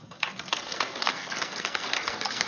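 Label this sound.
applause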